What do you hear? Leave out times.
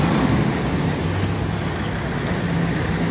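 Street traffic noise: motor vehicle engines running close by, with a steady low hum.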